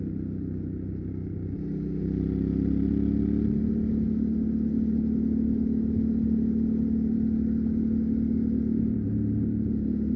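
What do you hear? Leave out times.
Yamaha Ténéré 700's parallel-twin engine running on the move.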